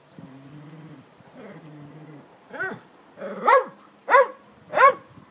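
Cavalier King Charles spaniel growling low, then breaking into a run of sharp barks about every half second from about two and a half seconds in.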